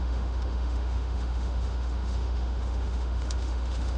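Steady low rumble of an idling truck engine, heard inside the cab. Near the end come a few faint clicks as a knife cuts through roast meat.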